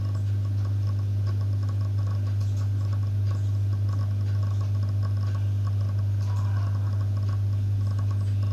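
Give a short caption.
Steady low electrical hum of running aquarium equipment such as a pump, unchanging throughout, with a few faint scattered ticks.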